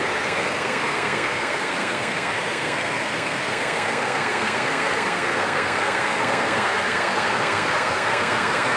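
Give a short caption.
Shallow stream running over small rapids.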